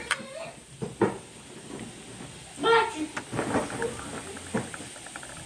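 Plastic ink bottle pressed onto an Epson EcoTank L3150's ink-tank inlet with a couple of sharp clicks. Then a faint, rapid ticking like bubbling as air enters the upturned bottle while the ink drains into the tank.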